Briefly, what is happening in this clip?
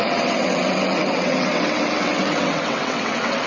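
Sonalika 60 RX tractor's diesel engine running steadily under load, pulling a fully loaded trolley.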